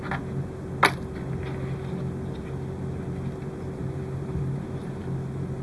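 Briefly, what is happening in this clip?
Steady background hum.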